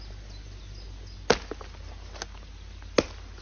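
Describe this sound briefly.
Axe chopping into wood.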